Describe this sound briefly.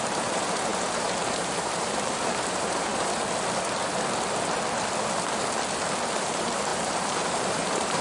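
Heavy rain falling steadily on the pavement of a parking lot.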